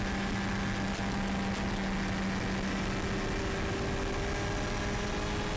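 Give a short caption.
A vehicle engine running steadily at cruising speed, mixed with road and wind noise from driving.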